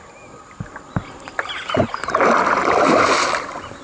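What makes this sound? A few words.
fish splash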